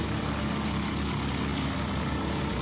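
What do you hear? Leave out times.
Wood chipper's engine running under load, with repeated sharp cracks and snaps as a log is fed into the cutters.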